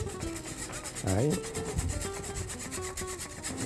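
Metal spoon scraping flour through a fine wire-mesh sieve in quick, even strokes, sifting it into melted butter for a roux.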